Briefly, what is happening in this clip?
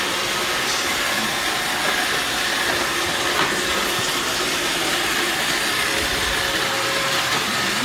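iRobot Roomba robot vacuum running as it moves across the floor.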